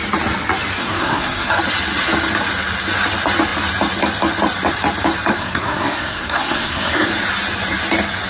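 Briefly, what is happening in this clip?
Chopped onions and ginger-garlic paste sizzling in an aluminium kadai as they are sautéed, stirred with a metal ladle that scrapes and clicks against the pan.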